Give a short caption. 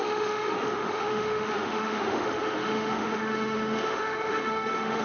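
Takamatsu-Kotohira Electric Railroad's vintage 5000-series car No. 500 running along the track, heard from its cab.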